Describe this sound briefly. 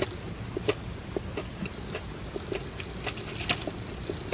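A person chewing a saucy fried chicken nugget.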